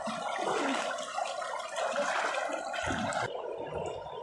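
Shallow stream water splashing and running around people wading in it; the splashing thins out about three and a half seconds in.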